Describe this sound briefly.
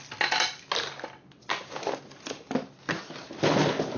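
Small accessories (AAA batteries, a USB cable and a small packet) being picked up and moved off the glass top of a bathroom scale: a run of clicks and clatters with rustling.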